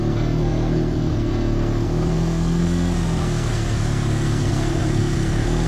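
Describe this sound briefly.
Polaris RZR 900S side-by-side's twin-cylinder engine running under way.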